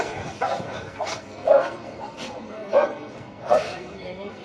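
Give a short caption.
Leashed police dog, a shepherd-type breed, barking in a rapid, uneven series of about a dozen short, loud barks as it rears up straining against its handler.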